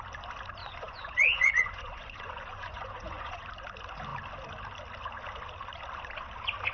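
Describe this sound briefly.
Steady running water like a stream or waterfall.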